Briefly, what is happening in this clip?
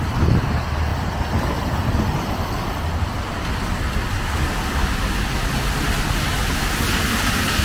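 Road traffic on a rain-soaked street: cars driving past with tyres hissing on the wet asphalt over a low rumble.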